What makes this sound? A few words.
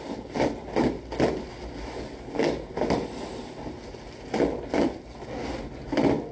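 bubble wrap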